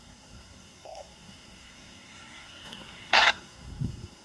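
Baofeng UV-5R handheld radio's speaker after a repeater call: a single short beep about a second in, the repeater's courtesy tone after unkeying. Near the end comes a brief burst of static as the repeater drops and the squelch closes.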